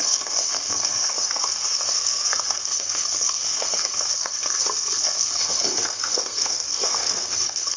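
Hot oil in a deep-frying pot sizzling loudly with a dense crackle as a batch of small freshwater shrimp fries in it.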